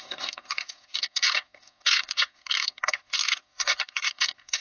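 A brown paper bag rustling, with a run of short clicks and taps as craft supplies (scissors, pencils, glue stick) are taken out of it and set down on a wooden table one after another.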